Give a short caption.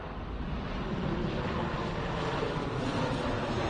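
Twin-engine jet airliner flying overhead.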